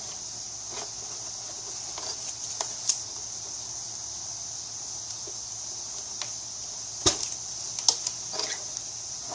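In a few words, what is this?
tyre deflating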